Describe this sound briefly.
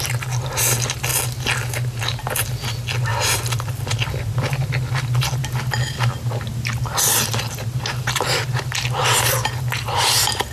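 A person chewing and slurping strands of baked spaghetti squash, with many small wet mouth clicks throughout.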